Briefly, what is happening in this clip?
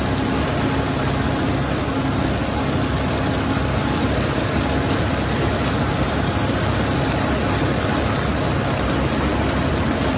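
John Deere 5045E tractor's three-cylinder diesel engine running steadily, driving a John Deere MX8 rotary cutter through tall weeds.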